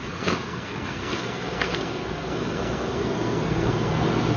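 A few brief rustles of tent fabric as a packed Coleman dome screen tarp is pulled from its storage bag and dropped on gravel, in the first two seconds. Then a vehicle's engine hum rises steadily, growing louder as it approaches.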